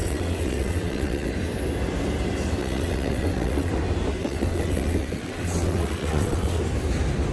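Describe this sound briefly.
Freight train of autorack cars rolling past at close range: a steady rumble of steel wheels on rail, with short high-pitched wheel squeals and clacks now and then.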